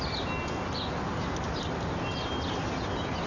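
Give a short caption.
Small birds chirping, short high chirps repeating all through, over the steady hiss of a light breeze in the leaves.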